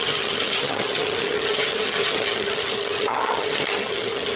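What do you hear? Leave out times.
Sliced okra sizzling in hot wood-pressed sesame oil with cumin in a clay pot (mann chatti), a steady frying hiss.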